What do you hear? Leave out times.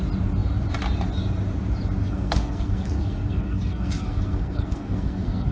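Steady low rumble and hum of a Melbourne Metro electric suburban train running along the tracks, with about five sharp clicks scattered through it. Faint bird chirps sound over the top.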